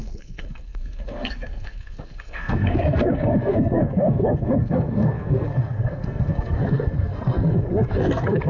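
Underwater bubbling and gurgling of air and water around the camera, with scattered clicks at first, turning to a much louder, churning gurgle about two and a half seconds in as a cloud of bubbles rushes past.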